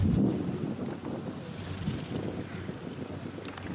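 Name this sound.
wind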